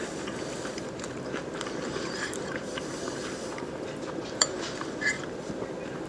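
A person chewing a mouthful of food close to the microphone: soft, wet chewing with small mouth clicks, and a sharp click about two-thirds of the way through.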